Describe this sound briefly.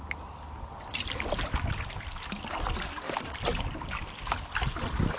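Kayak paddle strokes: the blade dipping and pulling through the water.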